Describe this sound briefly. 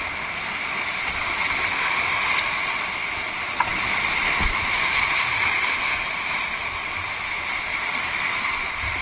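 Whitewater rapids rushing steadily around a kayak, swelling and easing slowly.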